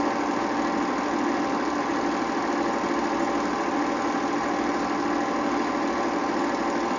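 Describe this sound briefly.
Film projector running: a steady, unchanging mechanical hum.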